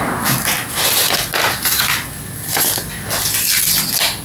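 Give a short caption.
Folded paper airplanes rustling and crinkling as hands handle and wave them, with a few sharp paper snaps.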